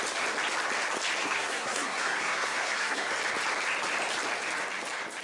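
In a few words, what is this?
applause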